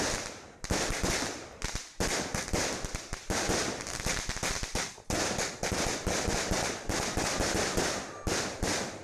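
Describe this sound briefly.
A 49-shot consumer fireworks battery (cake) firing in rapid succession: dense bangs with crackling stars between them.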